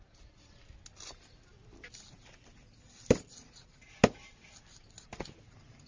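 A knife cutting through a red onion: a few faint crisp cuts and two sharp clicks about a second apart past the middle.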